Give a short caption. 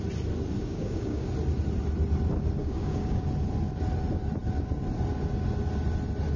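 A WDP4D diesel-electric locomotive's EMD engine humming as it hauls a passenger train at speed, heard from the coach just behind, under dense wheel-on-rail running noise.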